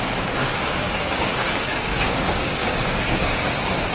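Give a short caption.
Hailstorm: heavy rain and hail falling, a steady hiss with a few sharp ticks of hailstones striking.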